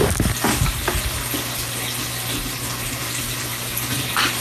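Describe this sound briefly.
Water moving in a saltwater reef aquarium: a faint, steady rush and trickle of circulating water with a steady low hum.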